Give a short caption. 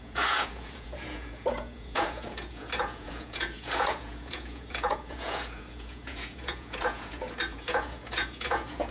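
Irregular metallic clicks and light knocks as a transmission jack is worked to raise an automatic transmission toward the engine.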